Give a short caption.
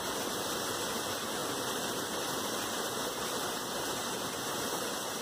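A steady, even hiss with no distinct taps, rustles or other separate sounds.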